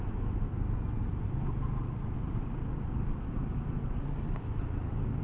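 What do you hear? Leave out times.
Steady wind and road rush heard from a microphone inside a closed motorcycle helmet, with the Yamaha XSR155's small single-cylinder engine running low underneath while riding in traffic.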